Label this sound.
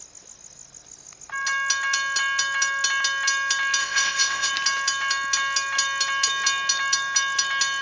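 crossing bell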